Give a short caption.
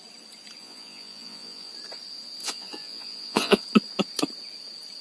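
A steady high insect drone runs throughout.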